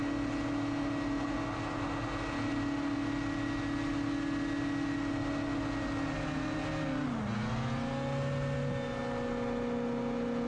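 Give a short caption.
Racing hovercraft engine running hard at high revs, heard up close from on board.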